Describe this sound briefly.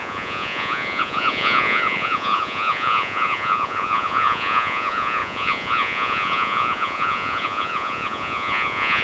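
A large flock of gulls calling over one another, many overlapping squabbling cries, in a feeding frenzy over a bait ball at sea.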